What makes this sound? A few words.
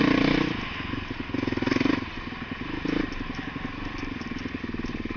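dirt bike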